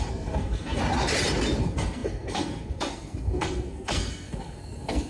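Freight train tank cars rolling past, their wheels clacking over rail joints at uneven intervals over a steady low rumble. A brief hiss swells and fades about a second in.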